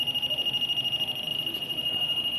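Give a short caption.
MHF300L machine running with its shaft turning, giving off one steady high-pitched whine at a fixed pitch.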